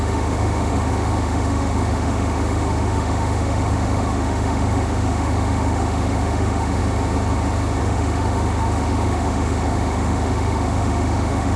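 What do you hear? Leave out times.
Bosch Home Professional WAY32742 front-loading washing machine in a high-speed spin with an unbalanced load of two bath rugs, running steadily with a strong low drone.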